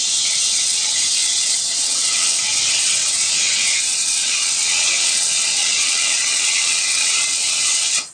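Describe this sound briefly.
CNC plasma cutter torch cutting sheet steel.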